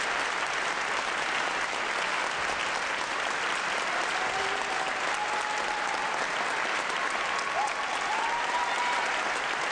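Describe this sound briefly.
Audience applauding steadily, an unbroken round of clapping in a large hall.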